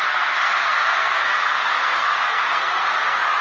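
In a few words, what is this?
crowd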